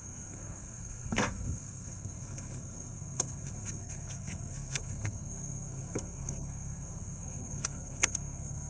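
Knocks and clicks of catfish and gear being handled on the floor of a metal jon boat, with a thump a little under one and a half seconds in and a sharp click near the end, over a steady low hum and a constant high insect drone.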